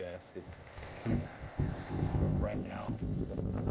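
Wind buffeting the microphone, a steady low rumble that rises and falls, with two brief snatches of a voice.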